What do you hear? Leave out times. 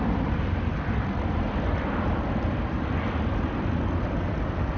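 Steady low rumble of a vehicle driving along the road.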